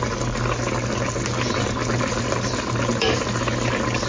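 Chicken stew simmering in a pot, a steady faint bubbling over a low hum, with a wooden spoon knocking once against the pot about three seconds in.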